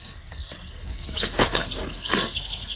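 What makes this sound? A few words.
bird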